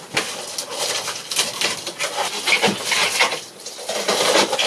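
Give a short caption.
Foil-faced bubble insulation crinkling and rustling as it is handled, pressed and smoothed onto the wall panels, with many irregular crackles and light taps.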